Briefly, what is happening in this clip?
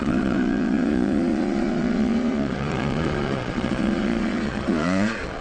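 Husqvarna dirt bike engine under way off-road, its note climbing and dropping back several times as it is throttled up and shifted.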